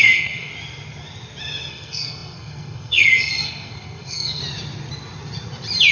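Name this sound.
bird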